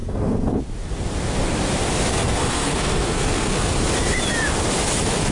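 Sea waves breaking and washing over shore rocks, with wind buffeting the microphone. A short, faint gull call about four seconds in.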